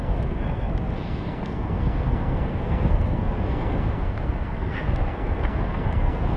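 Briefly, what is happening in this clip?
Wind rushing over a camera microphone on a moving road bicycle: a steady noise that grows gradually louder, with a few faint ticks.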